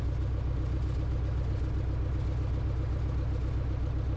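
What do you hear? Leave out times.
Single-engine light aircraft's engine and propeller running steadily at taxi power, heard from inside the cockpit.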